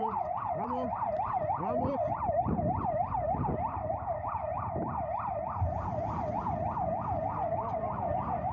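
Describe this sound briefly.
Emergency vehicle siren yelping, its pitch sweeping rapidly up and down.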